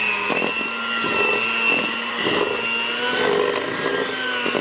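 Electric hand mixer running steadily with a constant whine, its beaters churning cookie dough of creamed butter, sugar and egg in a stainless steel bowl. A few short knocks come as the beaters strike the bowl.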